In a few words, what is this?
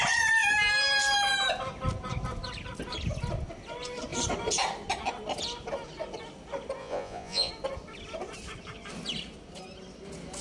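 rooster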